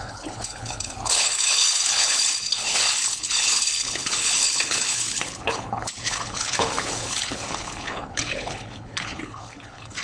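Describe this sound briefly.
Dry ditalini-type tube pasta poured into a pan of simmering tomato and vegetable sauce.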